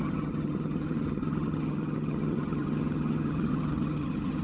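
Modified 1988 Yamaha RX100's two-stroke single-cylinder engine running at a steady speed, with a fast, even exhaust beat.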